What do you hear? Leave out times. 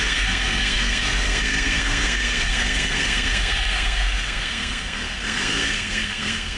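Can-Am Renegade XMR 1000 ATV's V-twin engine, heard from the rider's seat, revving up and down as the quad is ridden through snow.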